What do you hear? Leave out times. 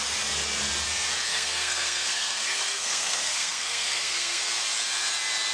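Electric angle grinder with an abrasive disc grinding a block of monkeypod wood.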